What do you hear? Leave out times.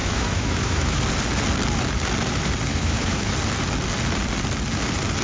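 Heavy cloudburst rain drumming on a car's windshield and roof, heard from inside the cabin, at the peak of the downpour, over a low steady rumble of the car on the highway.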